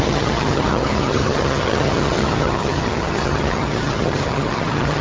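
Surf breaking and washing over shoreline rocks, with wind buffeting the microphone, a steady dense rush; a faint tick comes about once a second.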